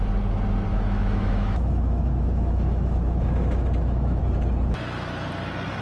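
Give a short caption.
Engine of a Tor-M2 tracked air-defence vehicle running steadily, a heavy low rumble.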